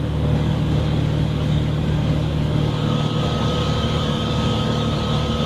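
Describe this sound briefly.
Light aircraft's piston engine and propeller droning steadily, heard from inside the cabin.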